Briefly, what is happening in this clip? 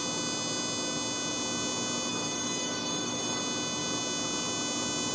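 Excimer laser firing its rapid pulses during topography-guided corneal ablation (T-CAT) of a keratoconus eye.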